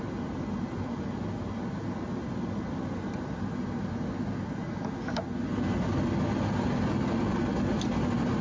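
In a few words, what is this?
fan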